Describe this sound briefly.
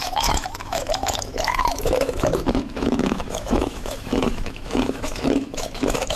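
Hard ice being bitten and chewed close to the microphone: a slab of moulded ice cubes cracking and crunching between the teeth in a continuous rapid run of sharp crunches.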